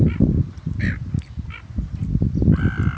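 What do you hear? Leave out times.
Wind buffeting the microphone in gusts.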